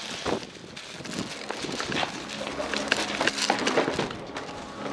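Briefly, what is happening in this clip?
Irregular knocks, clicks and scuffs of footsteps and rattling gear from a player moving quickly.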